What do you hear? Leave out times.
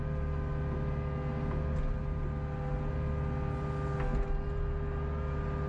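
Hitachi ZAXIS 48U mini excavator's diesel engine and hydraulics running steadily, a constant low rumble with a steady whine over it, as the boom is held and the upper structure swings round.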